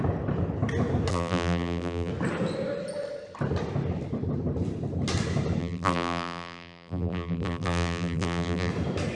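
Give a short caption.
Ball hockey being played on a gym's wooden floor: repeated sharp clacks and thuds of sticks and the ball against the floor, echoing in the large hall, with players' voices calling out indistinctly.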